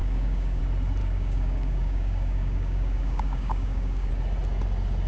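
Semi truck's diesel engine idling, a steady low rumble heard inside the cab, with three faint short chirps a little past halfway.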